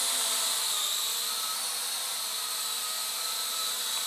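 P12 Pro foldable toy quadcopter flying, its small propellers and motors giving a steady high-pitched whine.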